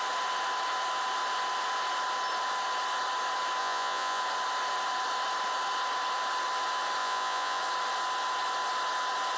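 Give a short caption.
Cockpit noise of a Cessna 208 Caravan turboprop in flight: a steady, even hiss with a thin steady whine running through it and almost no low rumble.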